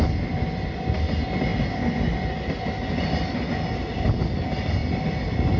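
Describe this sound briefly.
Long JR Freight container train rolling past at close range: a steady rumble of wagon wheels on the rails, clacking over the rail joints.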